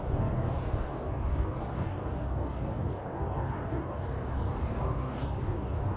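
Wind buffeting the microphone: a steady, unpitched low rumble.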